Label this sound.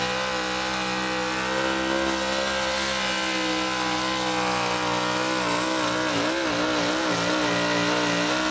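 truck engine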